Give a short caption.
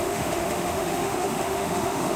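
CL-NP-7000K-2 V-folding napkin paper making machine running at speed, with a steady, fast mechanical clatter.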